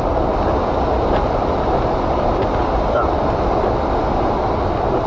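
Steady rushing noise inside a car's cabin as it drives through floodwater in heavy rain, with the heater blower running on full to clear the fogged windscreen.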